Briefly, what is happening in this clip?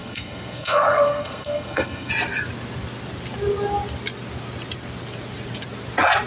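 Small clicks, taps and rattles of a toy train engine's plastic body shell and motor chassis being handled and fitted together on a tabletop.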